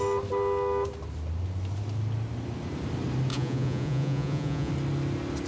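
A car horn sounding two short blasts in quick succession, followed by a car engine running steadily in slow city traffic.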